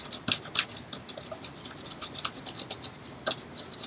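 Fingers rubbing a strip of clear Scotch tape down onto the skin of a rubber balloon: a faint, quick run of small scratchy strokes, several a second.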